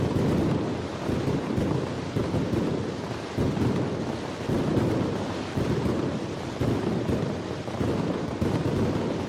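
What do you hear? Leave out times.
Fireworks going off in a dense, unbroken barrage of rapid bangs and crackles that blur into a rumble.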